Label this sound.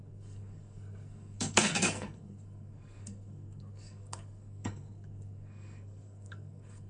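dishes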